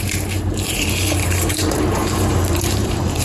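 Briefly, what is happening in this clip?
Sliced red onions frying in hot oil in a nonstick pan: a steady crackling sizzle, with a few sharp clicks as more pieces drop in.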